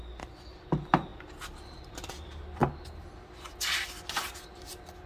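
Pages of a paperback book being turned by hand: a soft paper rustle a little under four seconds in and again shortly after, with a few faint clicks before it.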